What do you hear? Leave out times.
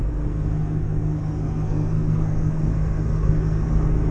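A car's engine and tyre noise heard from inside the cabin while driving, a steady low hum.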